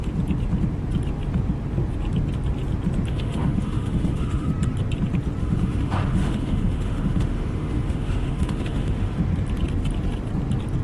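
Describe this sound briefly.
Continuous fast typing on a mechanical keyboard fitted with stock 68g Outemu Silent Forest switches, dampened tactile switches giving muted, low keystrokes, with the board on a bare desk without a deskmat.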